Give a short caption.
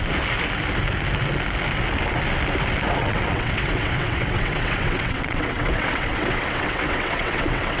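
Rain striking a car's windshield and body, heard from inside the car: a steady hiss speckled with many small drop hits.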